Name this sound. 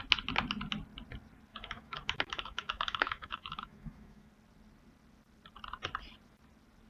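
keyboard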